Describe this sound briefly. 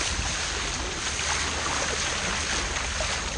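Water rushing and splashing around a sea kayak's bow and paddle blades, under a steady rumble of wind on the microphone.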